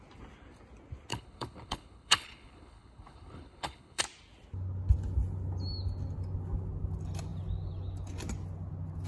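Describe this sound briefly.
Wood being chopped with an axe or hatchet.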